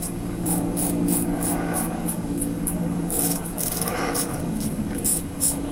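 Goodfellas Italiko double-edge safety razor with a Feather blade scraping faintly through lathered stubble in short strokes, about two or three a second, on the first pass of a wet shave.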